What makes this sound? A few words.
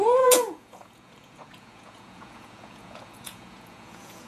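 noodle slurping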